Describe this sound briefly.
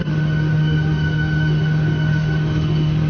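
Cabin noise inside a Boeing 737-800 with its CFM56 engines running, heard as a steady low hum with a higher whine over rushing air as the jet lands and taxis to the gate.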